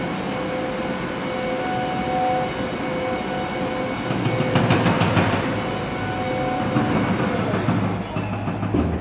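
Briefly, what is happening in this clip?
Electric VNA warehouse truck lowering its raised cab and forks down the mast.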